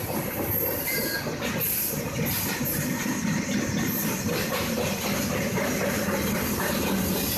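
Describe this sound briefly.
Freight train of tank cars and boxcars rolling past close by, a loud steady rumble and clatter of steel wheels on the rails, with high-pitched wheel squeal coming and going.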